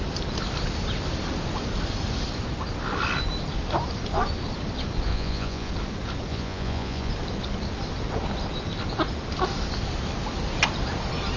Soundscapes > Nature
Panormos Bay lake with ducks
Atmospheric recording of a lake and its inhabitants, the ducks. Some birds can be heard as well. This is a 16-bit stereo recording. Recorder used: Olympus LS-11 linear PCM recorder.
Bay, birds, field-recording, Greece, lake, Mediterranean, morning, nature, Panormos, water